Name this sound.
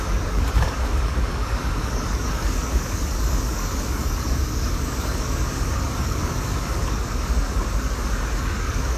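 car engine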